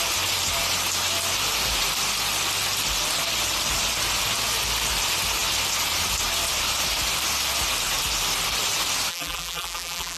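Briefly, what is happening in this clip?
Steady rain sound, a continuous even hiss flecked with fine ticks of drops: the rain track that subliminal audios use to cover their affirmations.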